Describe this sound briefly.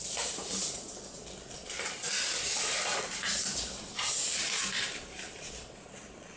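A square of paper being folded and creased by hand on a wooden tabletop.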